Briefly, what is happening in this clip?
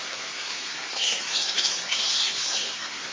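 Steady rain falling in forest.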